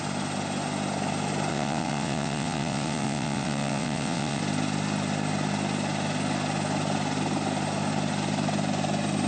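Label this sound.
helicopter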